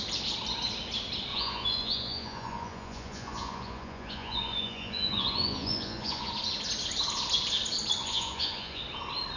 Lane 水上, Puli Township 桃米里 - Birds
Birds singing, face the woods
Zoom H2n MS+ XY